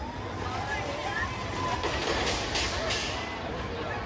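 Woodstock Express junior roller coaster train rolling along its steel track, with a steady rumble and a burst of clattering about two to three seconds in as it nears. Distant voices of riders and guests are heard underneath.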